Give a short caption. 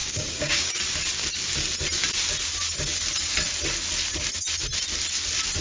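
Oil and chopped bits of food sizzling in a ceramic-coated griddle pan, stirred with a silicone spatula.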